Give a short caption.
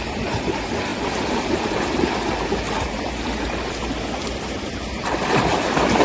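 English cocker spaniel running through shallow river water, its legs splashing over a steady wash of water.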